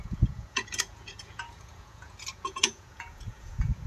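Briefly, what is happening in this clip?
Scattered metallic clicks and clinks as the hand crank and fittings of a stopped 8 hp diesel pump engine are handled, with a few low rumbles in between. No engine running.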